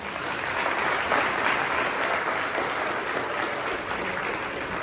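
A crowd of guests applauding, swelling over the first second and then going on steadily.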